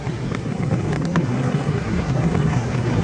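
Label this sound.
fire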